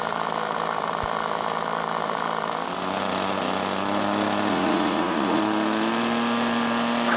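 RC model airplane engine running on the ground at a steady idle, a buzzing hum whose pitch dips slightly near the end.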